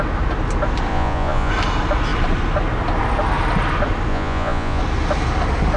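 Steady diesel engine and road noise heard inside a moving lorry's cab, with a strong low rumble.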